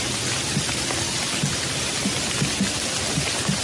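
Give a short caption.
Steady rain falling, a continuous hiss with many small, scattered drop taps.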